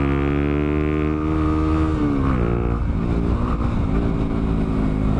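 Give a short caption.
Motorcycle engine under way, heard from the rider's position with wind noise.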